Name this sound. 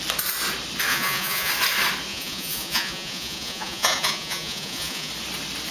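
utensils and dishes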